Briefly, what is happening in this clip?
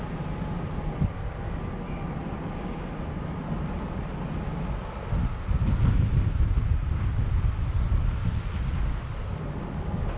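Airflow buffeting the action camera's microphone during a tandem paraglider flight.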